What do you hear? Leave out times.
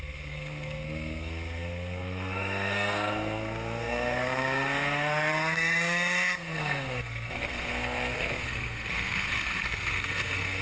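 Honda B16A VTEC four-cylinder engine running through a Private Label Racing 4-1 header, test pipe, resonator and SLP Loudmouth muffler to a sidepipe, heard close to the outlet while driving.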